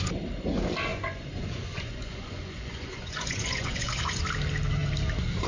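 Water dripping and splashing into a steel bowl of water as handfuls of soaked potato sticks are squeezed out by hand, with a few short splashes.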